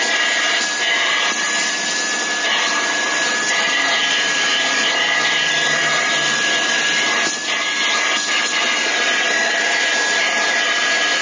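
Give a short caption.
Black+Decker 10-litre wet-and-dry vacuum cleaner running steadily with a high whine as its crevice nozzle sucks dust off shelves during dry vacuuming.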